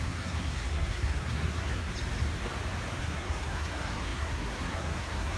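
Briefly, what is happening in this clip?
Steady outdoor wind noise: a low, fluctuating rumble of wind buffeting the microphone under an even hiss.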